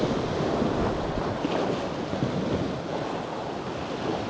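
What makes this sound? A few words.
ocean waves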